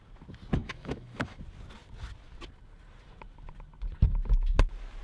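A person climbing out of a car through its open door: scattered clicks and knocks of handling and movement, then a loud low rumble on the microphone from about four seconds in, with one sharp knock shortly after.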